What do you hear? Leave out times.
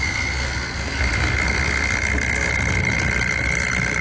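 OO gauge model Bulleid light pacific locomotive running on its newly replaced motor: a steady high motor whine over the rumble of wheels on the track, a little noisy. It swells louder each time the locomotive passes close.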